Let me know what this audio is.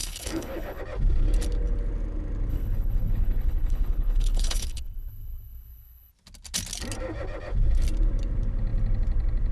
Sound effects > Vehicles
Car Engine Starting/Stopping
The sound of a car engine starting and stopping. Recorded with a 1st Generation DJI Mic and Processed with ocenAudio
car, engine, motor, starting, stopping, vehicle, vroom